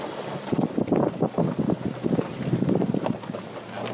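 Nissan Xterra jolting over a rough, rocky dirt road: an uneven run of knocks and thumps from the body and suspension over a low engine hum and wind rumble on the microphone.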